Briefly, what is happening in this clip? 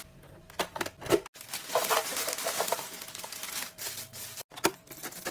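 Storage containers and snack packets being handled: a steady string of clicks, taps and knocks as plastic baskets, jar and bamboo lids are picked up, opened and set down.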